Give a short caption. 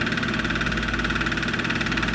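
Steady mechanical hum and whir from a running motor.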